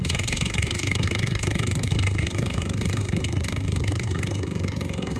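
Tractor engine running steadily with an even chugging rhythm.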